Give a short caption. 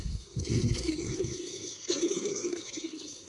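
Milk squirting in repeated spurts into a plastic jug as a cow is milked by hand.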